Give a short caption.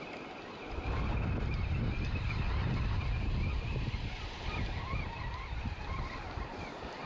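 Small surf washing on the beach.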